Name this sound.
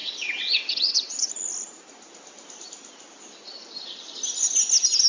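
bird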